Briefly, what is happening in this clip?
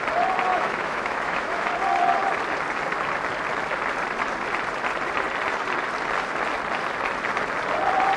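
Live opera-house audience applauding steadily throughout, with a few voices calling out over the clapping.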